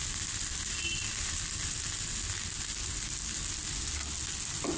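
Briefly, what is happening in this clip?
Green gram dosa batter frying in sesame oil on a hot dosa griddle (tawa): a steady, even sizzle.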